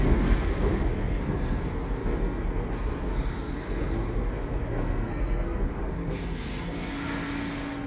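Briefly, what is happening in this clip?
New York City subway train running through the station.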